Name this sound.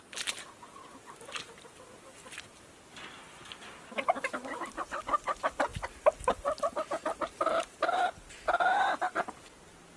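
hen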